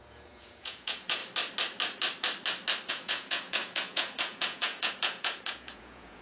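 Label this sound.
glass cutter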